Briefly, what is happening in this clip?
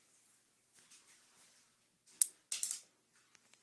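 Plastic clicks and handling rustle from a homemade spring-loaded pen gun, built from a clicking ballpoint pen's spring and clicker, being cocked and fired.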